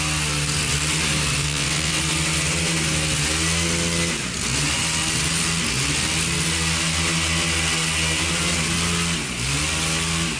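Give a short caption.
Chainsaw running at high speed, its pitch sagging and recovering several times.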